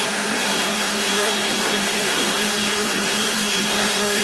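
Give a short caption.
Handheld power drill boring through plywood with a twist bit.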